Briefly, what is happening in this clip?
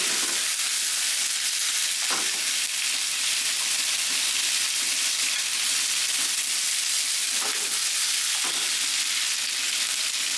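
Chicken and vegetables sizzling in oil in a frying pan while being stir-fried with cooking chopsticks.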